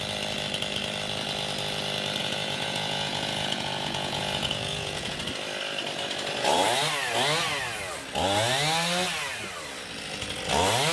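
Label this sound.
chainsaw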